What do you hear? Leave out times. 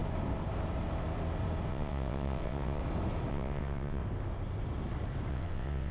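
Motorbike engine pulling away.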